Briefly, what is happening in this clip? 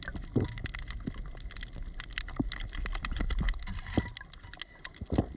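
Underwater reef sound heard through a camera housing: a constant crackle of sharp clicks, typical of snapping shrimp on a coral reef, over muffled water movement.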